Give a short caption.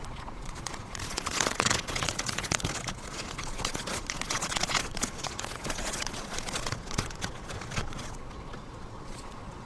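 Steel cup of water heating on a homemade soda-can alcohol stove.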